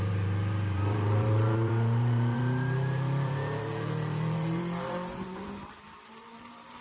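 Turbocharged Honda Del Sol engine making a full-throttle pull on a chassis dyno, its pitch climbing steadily for about six seconds with a rising whine above it. The throttle then closes and the engine sound drops away, leaving a high whine that carries on.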